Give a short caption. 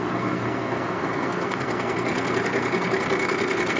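Milling machine running with its cutter taking a cut in the welded-up aluminium case boss of a Harley shovelhead: a steady machining whir with a fine rapid chatter and a high squeal.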